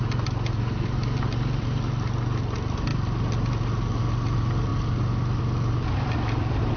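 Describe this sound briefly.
Motorcycle engine running steadily at low speed, with wind and tyre noise from riding on a gravel track.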